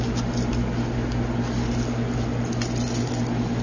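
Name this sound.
playing cards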